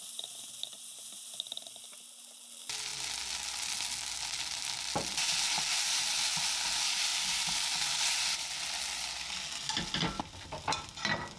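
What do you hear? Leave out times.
Fried rice sizzling in a nonstick frying pan over a gas flame and being stirred with a wooden spoon.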